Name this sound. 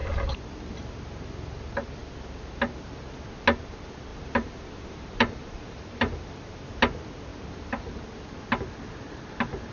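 knife chopping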